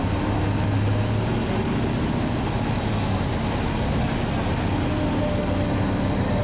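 A heavy diesel engine running steadily at an even, low speed over a constant hiss.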